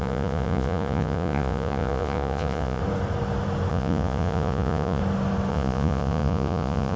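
Large Volvo crawler excavator's diesel engine running steadily as the machine tracks up onto a lowboy trailer, a constant low engine hum.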